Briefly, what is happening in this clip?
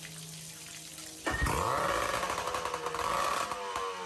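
1994 Tohatsu M40C two-stroke outboard motor running.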